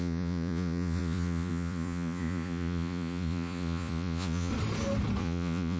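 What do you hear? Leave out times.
Automated side-loader garbage truck: its diesel engine runs and revs up and down, with short air-brake hisses and a couple of sharp knocks.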